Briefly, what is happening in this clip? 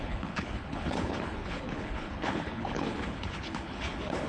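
Tennis rally.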